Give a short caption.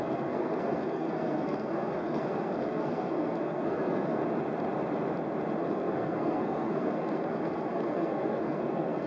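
Steady cabin noise inside a Boeing 737-700 in flight: the drone of its CFM56-7B turbofan engines mixed with rushing airflow. It stays even, with no change in pitch or level.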